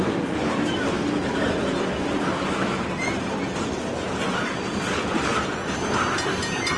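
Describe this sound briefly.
Freight train of covered hopper cars rolling past at close range, steel wheels on the rails giving a steady rumble and clatter.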